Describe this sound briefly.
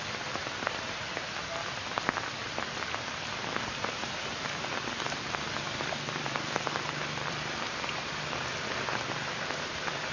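Steady rain falling on tree foliage: an even hiss with many scattered drip ticks.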